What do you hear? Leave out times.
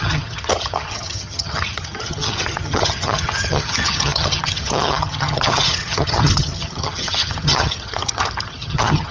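Footsteps on loose gravel, an irregular run of steps as a person walks.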